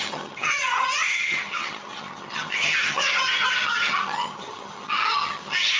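Baby laughing in repeated bursts, with short pauses in between.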